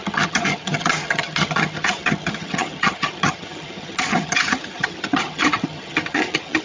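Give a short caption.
Thin plastic drink bottle crackling and crinkling as it is cut with a utility knife and squeezed by hand.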